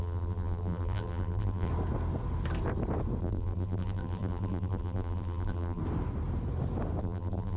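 A fishing boat's engine running steadily with a deep, constant hum, with a few scattered light clicks and knocks from work on the deck.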